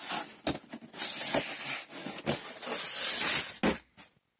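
Cardboard shipping box being opened by hand: rustling of cardboard and packing tape, broken by a few sharp clicks, and a loud thump a little after three and a half seconds in.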